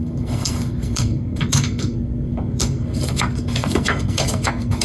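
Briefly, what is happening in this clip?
Playing cards and clay casino chips handled on a felt blackjack table.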